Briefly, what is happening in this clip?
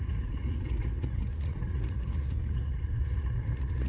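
Heavy, steady wind rumble on the microphone of a cyclocross rider's camera.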